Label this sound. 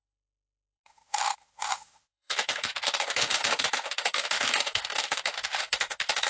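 keyboard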